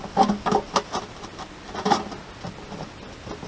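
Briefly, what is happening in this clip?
Sections of a metal wood-stove chimney pipe being handled and slid together. Short scraping knocks and rubs come in clusters.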